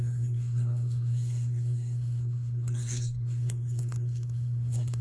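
Soft rustling and scraping of a plush toy's fur and fabric being handled, with a few faint scrapes between about three and five seconds in, over a steady low hum.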